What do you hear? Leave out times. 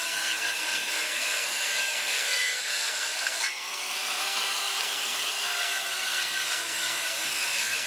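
Corded circular saw running and cutting into a 6x6 pressure-treated post, making repeated kerf cuts to notch it. The motor's pitch sags under load and recovers several times as each pass is made.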